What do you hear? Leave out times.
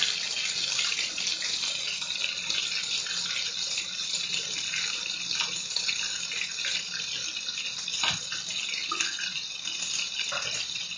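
Oil frying in a pan on a lit gas burner: a steady sizzling hiss, with a low hum underneath and a few light clicks.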